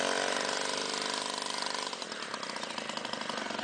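Monowheel's small engine running, revving up at the start, holding for a couple of seconds, then easing off.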